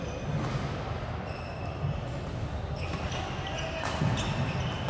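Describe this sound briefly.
Badminton play in a sports hall: sharp racket strikes on the shuttlecock and shoes squeaking on the court floor, with voices murmuring in the hall.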